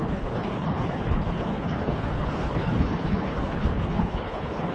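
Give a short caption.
Steady rush of a wide, high-flowing river, with wind buffeting the microphone in uneven low rumbles.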